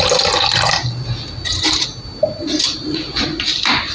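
Water pouring into a steel mixer-grinder jar onto curd, stopping about a second in, followed by a few faint clicks and taps.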